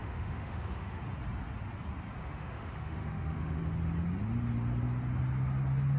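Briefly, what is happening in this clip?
Steady low outdoor rumble.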